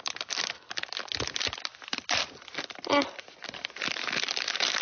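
Clear plastic packaging bag crinkling and tearing as hands handle and open it, with one sharp crack about two seconds in.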